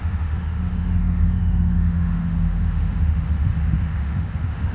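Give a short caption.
Road and engine rumble inside a moving car's cabin at highway speed, swelling louder a few times.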